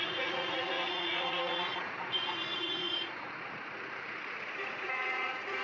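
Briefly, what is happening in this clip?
Heavy trucks pass slowly with their diesel engines running, sounding their horns.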